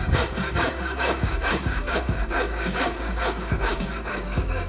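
Japanese hand saw cutting into a squared timber with quick, even strokes, about four a second.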